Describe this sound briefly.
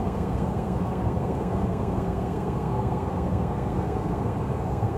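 Car driving slowly along a narrow asphalt path: a steady low rumble of engine and tyres.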